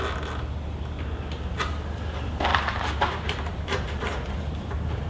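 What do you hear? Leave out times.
Handling noise from gloved hands fitting a spark plug into an outboard engine by hand: rustling and scraping with a few short light clicks, over a low steady hum.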